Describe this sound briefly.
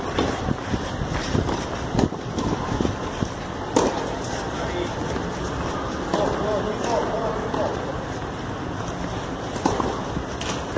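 Outdoor tennis-court ambience between points: distant talk from players and onlookers over a steady wind-like noise, with a few short sharp knocks of a tennis ball scattered through.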